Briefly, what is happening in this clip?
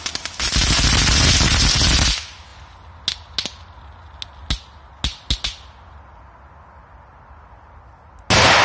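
Korsar 4 firecracker with an effect going off.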